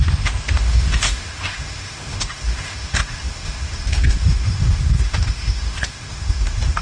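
Scattered sharp clicks and knocks of bamboo poles being bent and lashed into a house frame, over an uneven low rumble.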